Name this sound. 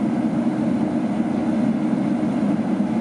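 fire truck siren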